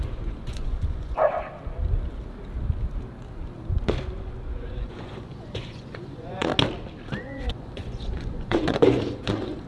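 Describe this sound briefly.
BMX bike tyres rolling over concrete with a steady rumble, broken by several sharp clacks and thuds as the bike lands and strikes the ground.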